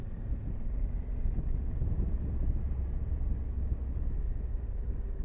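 Motorcycle under way on an open road: a steady low rumble of wind on the microphone mixed with the engine and tyre noise, with faint steady engine tones above it.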